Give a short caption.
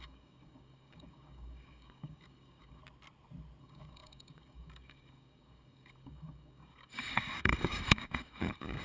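Small fishing boat on open water: water slapping and washing against the hull.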